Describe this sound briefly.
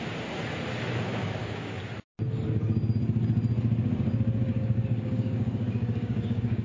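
Diesel bus on the move.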